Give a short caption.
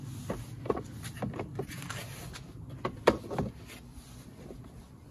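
Plastic clicks and knocks from a truck side-mirror cap being pried at and pressed onto the mirror housing, a dozen or so separate sharp snaps and taps.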